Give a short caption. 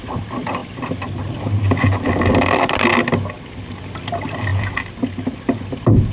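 Sea kayak paddling: paddle strokes dipping and water lapping and dripping against the hull, with small scattered clicks.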